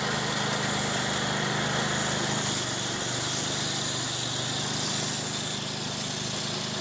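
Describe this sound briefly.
Walk-behind concrete floor saw running steadily while its 20-inch diamond blade wet-cuts a concrete slab, a continuous grinding hiss of the blade over the engine's hum.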